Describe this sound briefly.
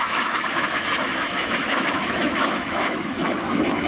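McDonnell Douglas F/A-18 Hornet's twin jet engines at high power on a display pass.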